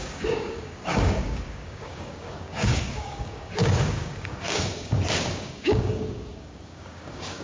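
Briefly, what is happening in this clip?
Bajiquan form in full force: about a dozen sharp stamps and strikes at uneven intervals, the foot stamps landing low and heavy on the carpeted floor, others cracking like slaps of hand or sleeve, with a short ring of the large hall after each.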